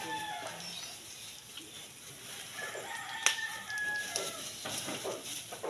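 Chickens calling, with a rooster crowing: several short pitched calls that rise and bend, one held a little longer about three seconds in. A plastic bag rustles and there is a sharp click about three and a half seconds in.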